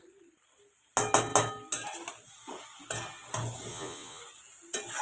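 Spatula scraping and stirring spiced soya chunks and potatoes around a metal kadai, over the sizzle of frying: the masala being sautéed (koshano). It starts about half a second in with loud scrapes, and another run of scrapes comes near the end.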